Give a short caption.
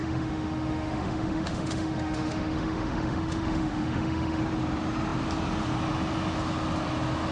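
Kubota SVL95 compact track loader's diesel engine running steadily under load with a constant whine while it works a tree shear.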